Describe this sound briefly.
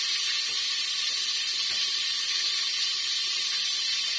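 Steady sizzling of food sautéing in oil in a pan.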